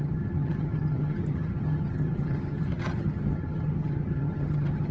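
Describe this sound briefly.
Steady cabin noise of a Boeing 787-10 airliner heard from inside the cabin: a loud, even rumble from the jet engines and airflow, with a steady whine above it.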